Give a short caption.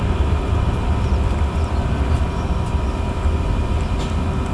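Boeing 737-800 jet airliner's CFM56-7B turbofan engines at takeoff thrust as it lifts off and climbs away. The loud jet noise.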